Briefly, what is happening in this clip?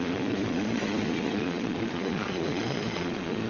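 Double-stack intermodal freight train rolling past close by: a steady rumble of steel wheels on rail. Short high-pitched metallic wheel squeals break in several times.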